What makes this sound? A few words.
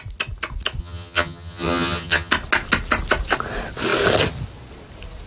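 kissing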